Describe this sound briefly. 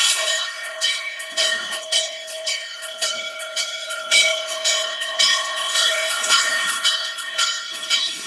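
Norfolk & Western 611's locomotive bell ringing in a steady rhythm, struck over and over, as the Class J 4-8-4 steam locomotive rolls slowly in.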